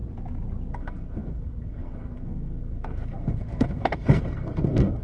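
A steady low rumble of wind and the boat. From about three seconds in comes a cluster of knocks and clatter on the boat, loudest about four seconds in, as a man gets up and moves toward a fishing rod.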